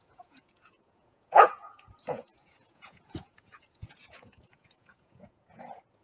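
A dog gives one short, loud bark about a second in, followed by a softer yelp under a second later. Between them, faint scuffling of paws in snow.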